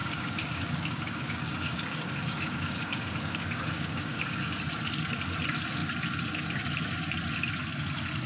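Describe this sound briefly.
Marinated chicken pieces frying in a pan over a low flame: a steady sizzle with fine crackling throughout.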